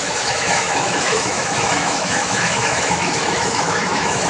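Water running steadily from a bathtub tap into the tub as it fills.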